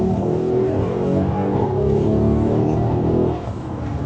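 Mercedes-AMG GLS 63's 5.5-litre twin-turbo V8 accelerating in Comfort mode, its exhaust held quieter and revs kept low. The engine note climbs slowly, dips briefly about two seconds in, and drops away near the end.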